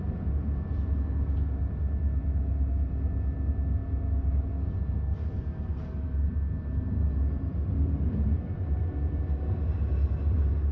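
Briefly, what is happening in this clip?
Thyristor-controlled ASEA M31 articulated tram running along the track, heard from inside the passenger cabin: a steady low rumble of wheels on rail, with a faint electric traction-motor hum that comes and goes.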